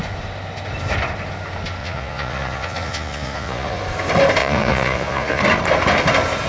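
Distant crane running steadily as it picks up and loads demolition debris from a wooden dry kiln, with a louder stretch of clanking and scraping from about halfway through.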